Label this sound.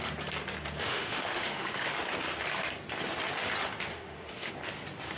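paper packaging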